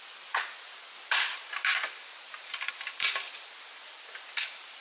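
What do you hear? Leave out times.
Sharp cracks and clicks at irregular intervals, some in quick clusters and some standing alone, over a faint steady hiss.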